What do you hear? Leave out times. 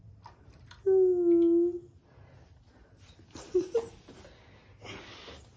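Milk being poured into chai simmering in a pan, with quiet liquid pouring and bubbling.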